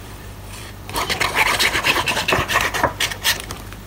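After about a second of quiet, a run of dry rustling and scratching as a sheet of patterned craft paper is handled, lasting a little over two seconds.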